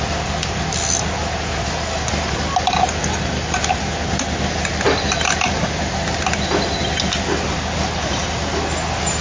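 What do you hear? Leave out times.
Metal clinks, small knocks and taps of a wrench and small metal parts being handled on an outboard's tiller mounting.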